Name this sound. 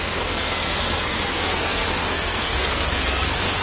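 noise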